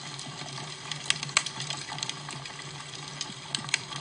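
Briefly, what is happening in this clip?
Crackling fire: a steady hiss with frequent, irregular sharp pops and snaps.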